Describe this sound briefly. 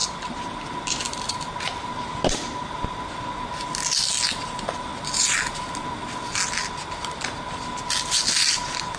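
Paper wrappers being torn and peeled off soft pastel sticks: a series of short scratchy tearing and crinkling sounds, with one sharp click a little way in. A faint steady high tone runs underneath.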